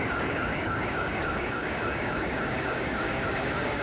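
Subway train running past on the elevated track with a steady loud rumble of wheels and motors. Over it, a high tone warbles up and down about three times a second throughout, and faint motor tones come in near the end.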